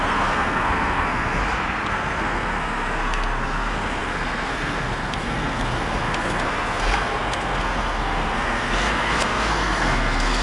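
Road traffic going by: a steady rush of passing cars that swells just after the start and again near the end.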